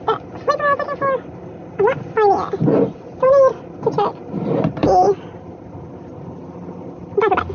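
A string of short, high-pitched vocal sounds with sliding pitch, several in the first five seconds and one more near the end, without clear words.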